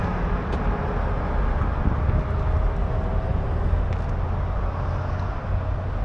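Outdoor background noise: a steady low rumble with a faint hum and a few light ticks.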